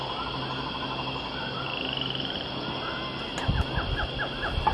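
Frogs calling in a chorus of short repeated croaks over a steady high insect drone. Near the end comes a quick run of repeated notes with a few low thumps.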